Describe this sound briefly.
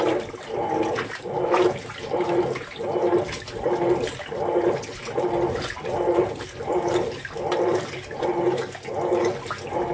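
Whirlpool Cabrio top-load washer agitating a deep-water load: the wash plate swishes the clothes back and forth, and the water sloshes in a regular rhythm with a hum that pulses with each stroke. The sloshing comes through the open lid.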